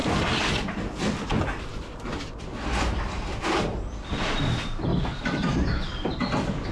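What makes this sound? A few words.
handling noise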